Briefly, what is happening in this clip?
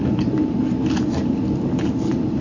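A person biting into and chewing soft falafel tacos in flour tortillas, with wet, squishy mouth sounds and scattered small clicks. A steady low hum runs underneath.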